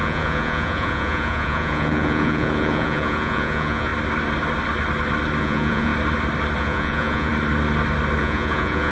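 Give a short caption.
A steady mechanical drone, like an engine running at a distance.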